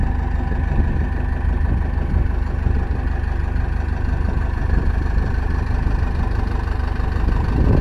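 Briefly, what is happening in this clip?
Four-cylinder Cummins 4BT turbo diesel idling steadily.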